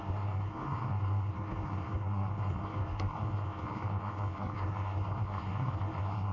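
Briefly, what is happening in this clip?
Steady low rumble of tyres and engine heard from inside a car driving at motorway speed.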